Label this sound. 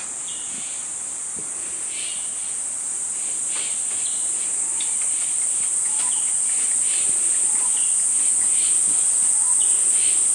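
insects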